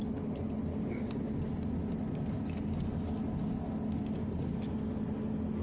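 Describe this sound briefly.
SOR EBN 10.5 city bus heard from inside the cabin while driving: a steady diesel engine drone with road noise and a few light rattles.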